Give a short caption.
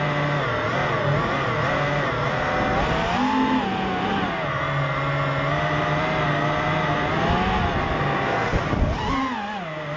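FPV racing quadcopter's brushless motors heard through its onboard camera: a loud buzzing whine that rises and falls in pitch continually with the throttle as it flies low and fast.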